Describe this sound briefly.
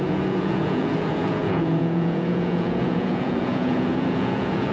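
Seat Leon Cupra 300's turbocharged four-cylinder engine heard from inside the cabin, pulling at high speed with road and wind noise.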